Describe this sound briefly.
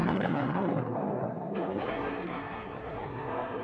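Artillery firing in a continuous barrage: several sharp, sudden reports over a dense, unbroken din, with brief lulls between.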